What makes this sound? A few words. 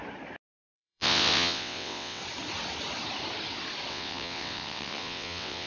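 floodwater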